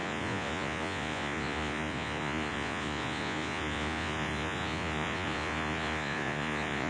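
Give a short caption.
A motor vehicle's engine running steadily under a loud, even rushing noise.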